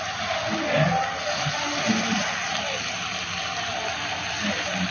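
A spoon stirring capsicum and potato sabzi in a steel pot on a gas burner, with a faint, steady simmering sizzle.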